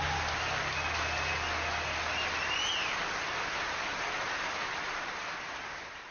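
Spectators applauding and cheering: a steady wash of clapping and crowd noise with a few high shouts or whistles in it. It fades away near the end.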